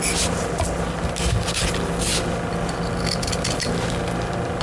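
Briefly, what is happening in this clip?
Light scratching and clicking of hand work on a rusted iron artifact.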